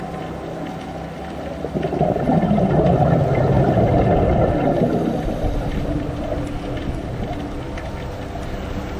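Small sea waves washing in over rocks in shallow water. A louder wash swells up about two seconds in, lasts a few seconds, then eases back. Steady low tones run underneath.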